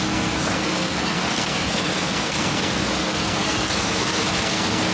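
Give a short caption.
Concrete mixer truck running steadily, a constant engine hum under an even rushing noise, with a few faint ticks from tools on the concrete.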